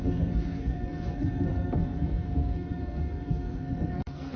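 Eizan Electric Railway train running, heard from inside the front of the car: a steady low rumble with a faint steady whine and a few sharp clicks. The sound breaks off abruptly about three and a half seconds in and carries on a little quieter.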